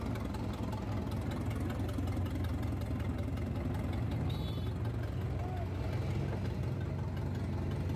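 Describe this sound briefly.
Farmtrac 6055 tractor's diesel engine running steadily.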